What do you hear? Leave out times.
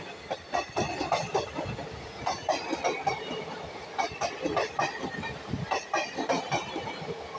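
Coaches of a long-distance express passenger train passing close by at speed. Their wheels make a fast, continuous run of clicks and knocks over the rail joints, over a steady rushing rumble.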